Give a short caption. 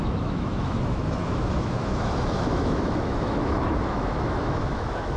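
Strong wind buffeting the microphone, heaviest in the low end, over waves breaking and washing against the granite jetty rocks.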